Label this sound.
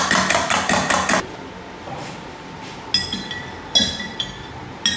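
fork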